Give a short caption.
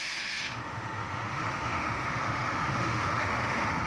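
Steady road and wind noise of a moving vehicle, heard on board with its engine running.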